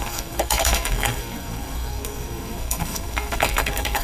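Computer keyboard keystrokes: a quick run of taps about half a second to a second in, then a few scattered key presses near the end, over a steady low hum.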